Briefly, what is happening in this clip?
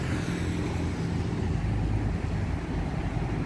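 Street traffic.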